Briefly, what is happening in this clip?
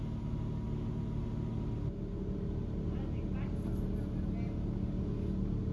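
Heavy diesel engine of a mobile crane or truck running steadily, a low even hum.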